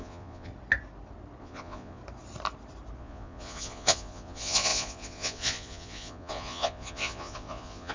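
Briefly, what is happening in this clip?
Paper packaging rustling and crinkling as a cardboard box is opened and its contents unwrapped by hand, with light clicks and taps.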